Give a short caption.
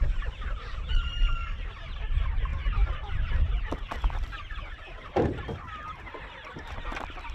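A large flock of chickens clucking and calling all at once in a dense, unbroken chatter.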